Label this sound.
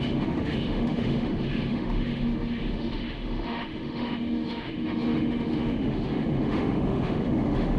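drone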